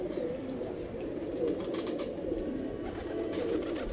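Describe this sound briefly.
A flock of fancy pigeons cooing without a break, many low coos overlapping into a steady murmur.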